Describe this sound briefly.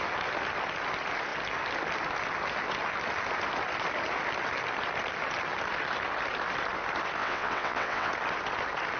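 Audience applauding steadily.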